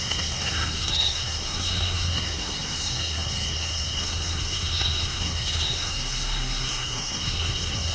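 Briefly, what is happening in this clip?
Crickets and other night insects chirring steadily in high, pulsing tones over the low, steady hum of an idling vehicle engine.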